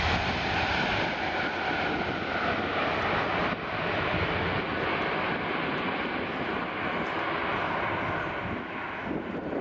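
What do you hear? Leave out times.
Airbus A321neo (A321-271NX) taking off at full thrust, its Pratt & Whitney PW1100G geared turbofan engines running loud.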